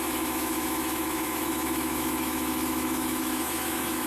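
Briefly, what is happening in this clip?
Small battery-powered electric transfer pump running, pumping fresh engine oil through a hose into a watering can.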